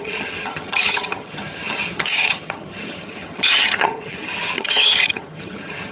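Ratchet wrench on the crankshaft pulley bolt, clicking in five short bursts about a second apart as the crank of a Honda G23 engine is turned by hand to bring the number one piston up to top dead center.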